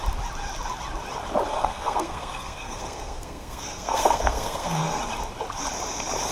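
Water splashing and sloshing as a hooked chain pickerel is reeled in to the bank, the strongest splashes about four seconds in.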